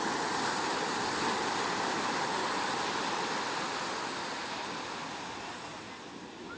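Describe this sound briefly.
Ocean surf washing onto the beach.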